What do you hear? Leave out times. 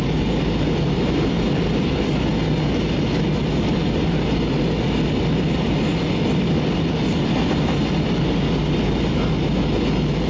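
Steady cabin drone of an Airbus A320 airliner descending for landing: engine and airflow noise heard from inside the cabin, a deep, even rumble.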